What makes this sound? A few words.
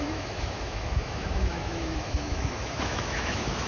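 footsteps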